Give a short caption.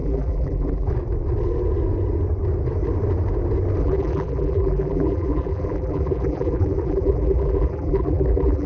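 Steady wind rush and buffeting on the microphone of a bike-mounted action camera, riding at around 24 mph, with road and tyre rumble underneath.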